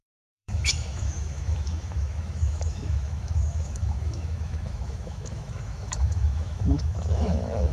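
Outdoor forest ambience: a low steady rumble and a thin high hiss, with scattered small clicks, broken by about half a second of dead silence near the start.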